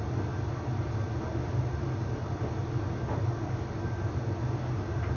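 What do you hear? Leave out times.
Arçelik 3886KT heat-pump tumble dryer running a Cottons Eco cycle: a steady low hum from its inverter motor and heat pump with the drum turning, and a few faint ticks.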